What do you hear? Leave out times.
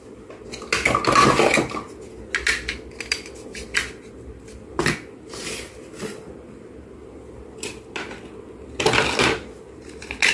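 Hard plastic toy kitchen pieces handled and set down: light clicks and knocks as toy vegetables go into a plastic basket and plastic toy plates are laid out and stacked.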